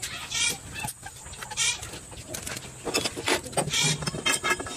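Sharp metal clicks and knocks as a red pipe-clamp head is handled and fitted onto a 3/4-inch metal pipe, the two loudest a little past the middle. Two short farm-animal calls sound in the background near the start.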